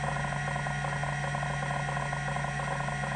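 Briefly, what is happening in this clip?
TEAC SD-510 10 MB MFM hard drive seeking continuously during a random access test: a fast, irregular chatter from its band stepper actuator stepping the heads, over the drive's steady hum and whine.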